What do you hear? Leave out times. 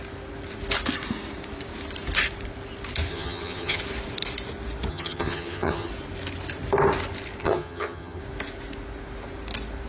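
Cardstock being folded and handled: irregular crisp rustles, snaps and clicks.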